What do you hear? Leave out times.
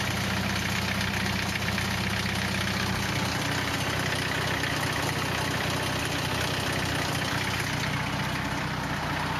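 Nissan 240SX's turbocharged KA24 four-cylinder idling steadily, with the rattling engine noise that its owner says the car is still making.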